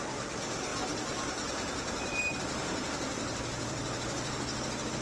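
Steady rumble of a slow train ride behind a class 03 diesel shunter, wheels and running gear on the track, with a low steady hum under it. A brief faint squeal comes about two seconds in.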